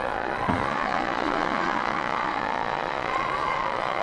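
Soundtrack of a short film playing over a lecture hall's loudspeakers: a steady, indistinct mix of voices and noise. A short low bump comes a little under a second in.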